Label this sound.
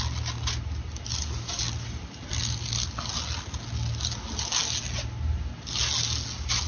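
nail scratching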